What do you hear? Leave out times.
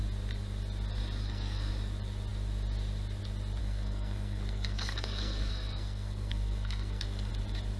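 Steady low electrical hum with hiss from the recording, and a few faint clicks and soft scratchy noises now and then.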